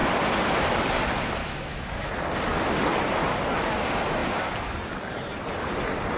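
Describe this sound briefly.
Small ocean waves breaking and washing up a sandy shore.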